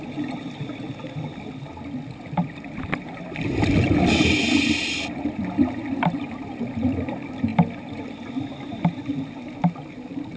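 Muffled underwater sound around a submerged action camera: low water noise with scattered sharp clicks. A louder hiss runs for about two seconds near the middle.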